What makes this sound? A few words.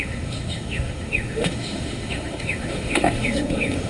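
bird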